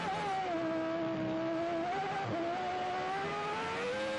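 Onboard sound of a 1995 Benetton Formula 1 car's 3.0-litre Renault V10, running at high revs and holding a fairly steady note. The note dips briefly about halfway through, then climbs slowly toward the end.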